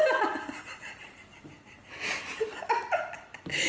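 Two women laughing: a loud burst of laughter right at the start, then more broken bursts of laughter in the second half.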